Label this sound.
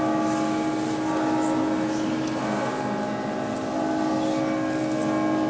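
choir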